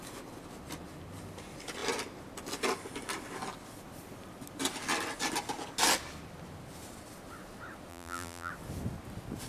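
Snow shovel scraping and scooping snow in two spells of quick strokes, the sharpest scrape about six seconds in.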